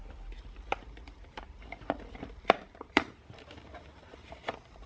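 Unboxing handling noise from a GoPro Hero 5 Black box: cardboard and plastic packaging rustling, with scattered sharp clicks and taps as the camera on its plastic mount is slid out of the box.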